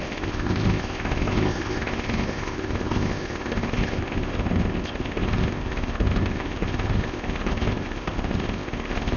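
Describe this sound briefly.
Mahindra 595 DI tractor's 50 hp diesel engine running steadily.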